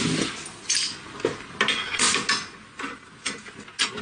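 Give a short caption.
Steel parts clinking and knocking as they are handled and fitted together by hand.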